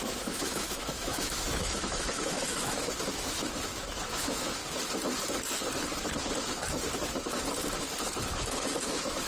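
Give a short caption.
A rented city bicycle rattling and clattering over a rough dirt-and-grass track, with the wire front basket and frame shaking on every bump and the tyres crunching on the ground.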